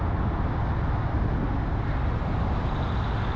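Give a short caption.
Steady road and traffic noise of a car driving through city streets: low engine and tyre rumble with the wash of surrounding vehicles.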